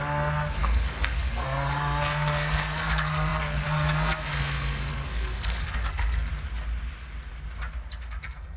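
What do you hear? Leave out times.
Subaru Impreza rally car's flat-four engine revving hard and shifting up again and again, its pitch climbing after each shift, over a constant hiss of tyres on wet gravel.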